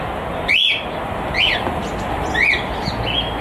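A bird chirping in an aviary: short calls that rise and fall in pitch, three clear ones about a second apart, then a few fainter ones near the end.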